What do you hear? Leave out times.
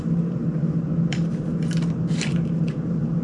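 Scattered small clicks and scrapes of hands and a small tool working on an FPV drone's frame and wiring, over a steady low hum.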